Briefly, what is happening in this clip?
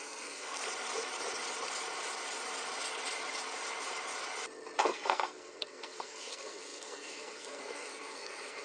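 Hand polishing of a hard steel Deba knife blade on a whetstone and with sandpaper: repeated back-and-forth scraping strokes of abrasive on steel, in several separate stretches.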